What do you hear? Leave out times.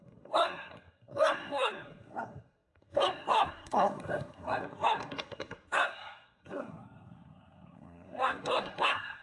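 Cavalier King Charles Spaniel barking in repeated bursts of sharp barks, with lower growling between, excited by a plastic bottle being waved at it in play.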